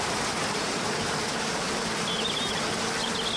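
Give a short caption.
Steady insect buzzing over an even rushing hiss.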